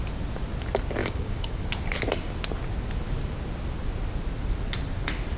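Scattered light clicks and taps of wiring, a plastic connector and a small hand tool being handled at the underside of a dishwasher, clustered about a second and a half to two and a half seconds in, with two more near the end, over a low steady rumble.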